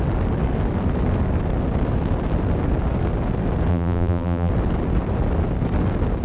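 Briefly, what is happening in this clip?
Steady wind noise buffeting the microphone of a camera in flight: a loud, deep rushing rumble with a faint steady hum underneath.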